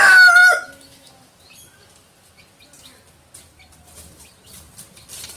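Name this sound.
rooster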